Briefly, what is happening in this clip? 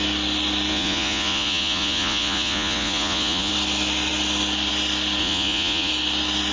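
Pressure washer running, its high-pressure water jet spraying onto corrugated roof sheets and blasting off mould, a steady hiss with a steady hum underneath.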